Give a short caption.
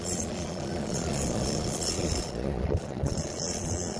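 Boat engine idling steadily under the rush of wind and sea.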